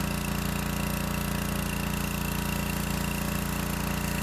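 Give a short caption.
Gas pressure washer's small engine running steadily at a constant pitch while it sprays.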